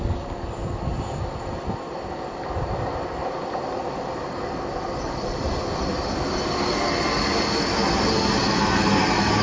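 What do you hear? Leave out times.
TransPennine Express Class 802 bi-mode train approaching and running through the station at speed.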